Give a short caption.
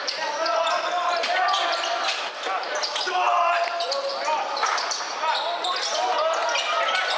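Basketball bouncing on a wooden court in a large indoor hall, with players and spectators calling out and talking throughout.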